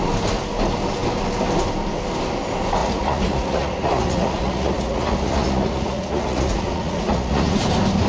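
Tosa Electric Railway streetcar running along its track, heard from the driver's cab: the steady hum of its nose-suspended traction motors and gearing, with irregular clicks from the wheels over the rails. The low hum grows louder near the end.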